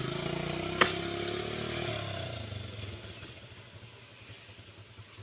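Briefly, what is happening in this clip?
Axe chopping into oil palm fruit bunches.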